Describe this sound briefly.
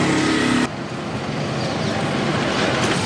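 Street sound of traffic.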